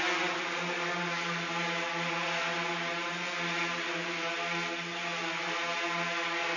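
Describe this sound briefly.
Multirotor drone's electric motors and propellers buzzing steadily in flight, the pitch wavering slightly as the rotor speeds keep adjusting.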